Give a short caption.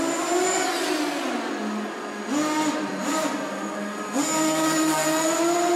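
Kyosho Fazer FXX radio-controlled car's small nitro engine revving up and down as it drives, its pitch rising and falling.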